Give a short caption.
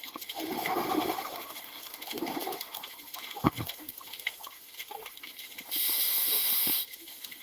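Scuba diver breathing through a regulator underwater.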